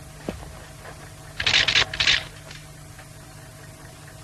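Three short, harsh clattering noises in quick succession about one and a half seconds in, over a low steady hum.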